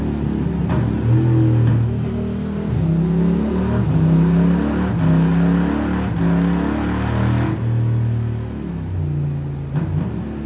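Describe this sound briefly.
Yamaha MT-07's parallel-twin engine, breathing through a Black Widow race exhaust, revving hard under load on a dyno.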